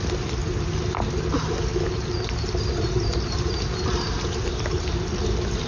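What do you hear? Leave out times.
Rainwater pouring steadily out of three corrugated drain-pipe outlets with green strainer grates into a flooded patch of lawn, runoff from heavy rain.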